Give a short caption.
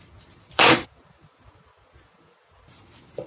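Plastic spring clamps being taken off a glued workpiece and set down on a wooden tabletop: a short scraping rustle.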